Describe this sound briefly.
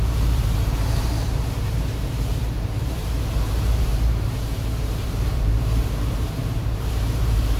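Car driving on a rain-wet highway, heard from inside the cabin: a steady low rumble of engine and road noise with the hiss of tyres on the wet surface.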